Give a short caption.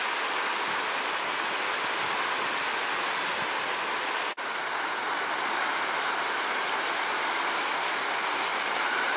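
Whitewater rapids of a river in flood.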